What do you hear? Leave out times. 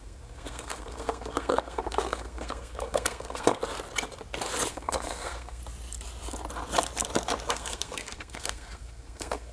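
Plastic and cardboard toy packaging being handled and unwrapped: irregular crinkling and crackling with a few louder rustles, over a low steady hum.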